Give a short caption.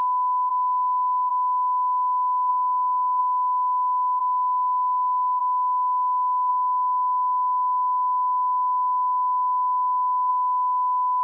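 Continuous 1 kHz sine-wave test tone, the line-up tone that goes with television colour bars: one pure, unchanging pitch at steady loudness.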